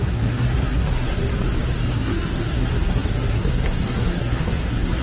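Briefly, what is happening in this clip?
Steady city traffic noise: a low engine rumble under an even hiss, with a few faint ticks.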